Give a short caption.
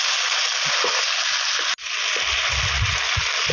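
Pieces of fried fish sizzling in hot oil and masala in an iron kadai, stirred with a steel ladle, with light knocks of the ladle on the pan.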